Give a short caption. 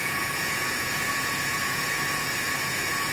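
Pro-Cut on-car brake lathe running steadily, its electric motor and gear drive turning a pickup truck's brake rotor while the cutting head resurfaces it. It makes an even whine over a constant hiss.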